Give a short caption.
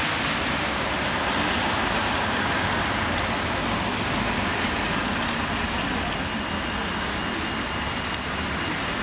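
Traffic on a rain-soaked road: tyres hissing through standing water as vehicles pass.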